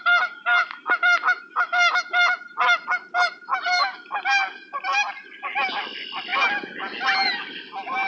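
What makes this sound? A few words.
goose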